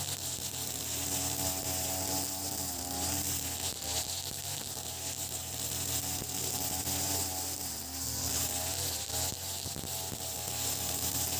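Ogawa BG330 33cc two-stroke brush cutter running at cutting speed, its 2.4 mm square nylon line slicing through grass. The engine note sways in pitch every few seconds as the cutter swings through the grass, with scattered sharp ticks.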